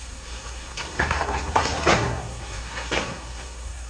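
A few short scuffs and knocks from a person moving about and handling things: four in about two seconds, starting about a second in, over a low steady hum.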